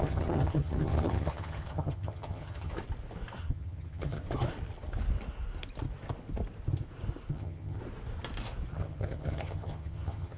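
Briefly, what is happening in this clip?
Dirt bike being walked down a rocky trail with its engine off: irregular footsteps, scuffs and knocks of the tyres and suspension over rock and loose stones.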